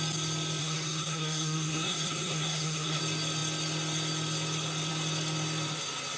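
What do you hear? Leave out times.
CNC wood lathe cutting a baseball bat blank with a spinning saw blade instead of carbide cutters: a steady motor hum and whine under a dense hiss of wood being cut away.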